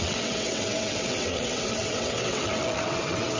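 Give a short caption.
Electrolux Powerspeed 1000 W stick vacuum running steadily while it is pushed across a tiled floor: a constant rushing hiss of air with a thin steady whine that fades in and out.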